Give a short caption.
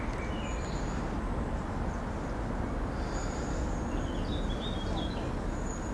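Outdoor ambience: a steady low background noise with birds chirping and singing in short, scattered phrases.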